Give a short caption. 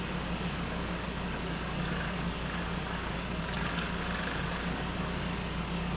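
Window air conditioner running with a steady hum and rushing fan noise. A few faint clicks and taps from eating with a fork off a paper plate are heard now and then.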